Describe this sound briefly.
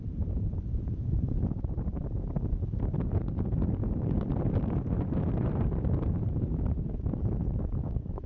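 Wind buffeting an action camera's microphone in paragliding flight, a loud, gusty rush that swells and eases.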